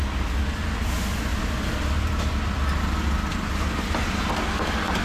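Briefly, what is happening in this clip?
Meat cleaver chopping roast duck on a thick round wooden chopping block.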